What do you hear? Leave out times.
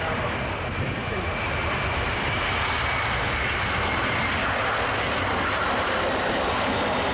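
Airbus A330-200 twin jet engines at takeoff thrust as the airliner rolls, lifts off and climbs away.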